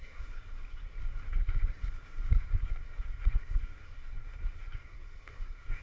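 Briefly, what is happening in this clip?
Wind buffeting the microphone of a helmet-mounted camera, mixed with the jolting rattle of a mountain bike on a rough dirt trail.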